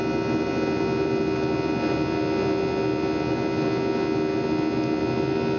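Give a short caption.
Boeing 737-800's CFM56-7B turbofan engines heard from inside the cabin during the climb after takeoff.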